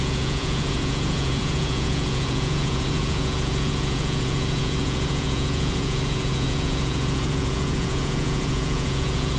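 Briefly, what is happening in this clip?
Helicopter turbine engine and rotor running steadily in flight: an unbroken low drone with a faint high whine above it.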